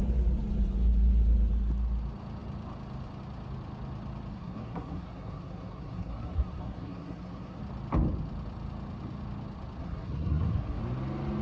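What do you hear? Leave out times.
The Daihatsu Midget II kei truck's small 660 cc three-cylinder engine running while the truck is driven, its pitch rising and falling with the throttle over a deep rumble.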